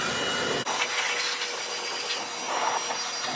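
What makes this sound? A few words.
electric blower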